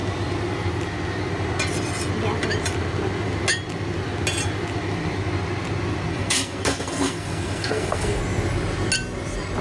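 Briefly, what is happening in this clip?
Knife blade scraping and knocking on a wooden chopping board and clinking against porcelain bowls as cut ingredients are moved into a bowl. The clinks are sharp and scattered.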